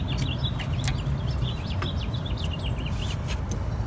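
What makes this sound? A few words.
bird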